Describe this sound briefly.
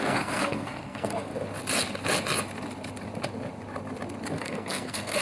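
Glossy wrapping paper being torn and crumpled off a cardboard box, in irregular rips and crinkles.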